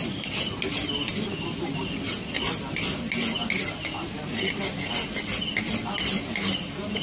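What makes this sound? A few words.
wood carving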